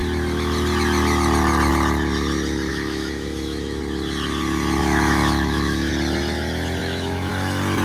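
V-twin cruiser motorcycle doing a stationary burnout: the engine is held at high revs while the rear tyre spins on the pavement. The engine and tyre noise swell and ease off three times, about every three seconds.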